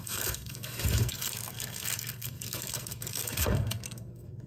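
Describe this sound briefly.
Kitchen handling sounds: clicks and clatter of a baking tray and dishes.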